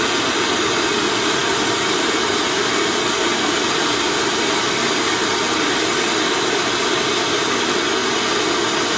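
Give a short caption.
Gas torch flame burning steadily, a constant rushing hiss that never changes in level.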